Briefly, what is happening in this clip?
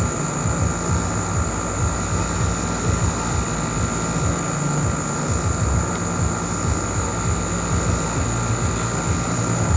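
A steady background drone with several constant high-pitched tones over an uneven low rumble, mechanical in character, with no single event standing out.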